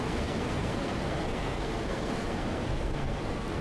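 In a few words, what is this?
wind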